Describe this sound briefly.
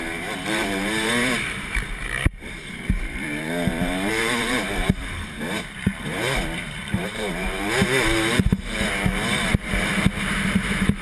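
Motocross bike engine running hard around a dirt track, its pitch rising and falling again and again as the rider opens and closes the throttle, heard from a helmet-mounted camera. Sharp knocks are scattered throughout.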